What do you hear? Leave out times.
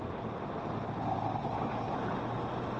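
Kawasaki motorcycle engine running under way, with a steady rush of wind and road noise; the engine's note holds and shifts between a few steady pitches as the rider changes speed.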